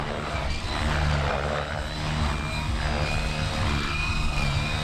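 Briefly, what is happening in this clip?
Two electric RC 3D helicopters flying aerobatics together: their main rotors whir and their motors whine, the pitch wavering with the manoeuvres.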